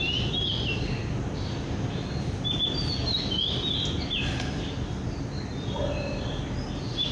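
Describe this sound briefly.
Birds chirping.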